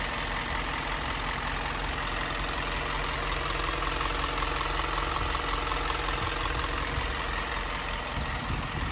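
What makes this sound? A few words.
diesel engine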